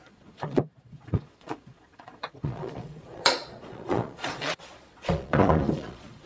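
Wooden drawers being handled: a drawer rolls out on metal ball-bearing drawer slides with clicks and knocks, and a sharp knock comes about three seconds in. About five seconds in there is a heavier wooden thump and rubbing as a plywood drawer box is set down on a table saw top.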